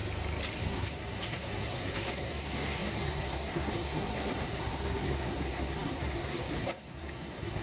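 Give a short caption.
Fried rice being stir-fried in a wok over a gas burner: a steady hiss and sizzle with the metal spatula and ladle scraping and clinking against the pan.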